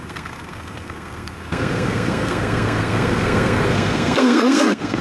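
Steady noise inside the cab of a Toyota Tacoma pickup with its engine running, a hiss with a low hum. It starts suddenly about two seconds in, after a faint stretch with a few clicks. A short vocal sound comes near the end.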